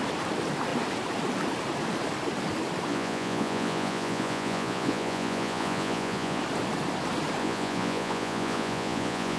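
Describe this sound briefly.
Yeşilırmak river flowing: a steady, even rush of water with no distinct splashes.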